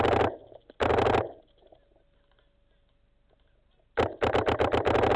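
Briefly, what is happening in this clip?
Paintball marker firing rapid strings of shots close to the microphone, loud enough to clip.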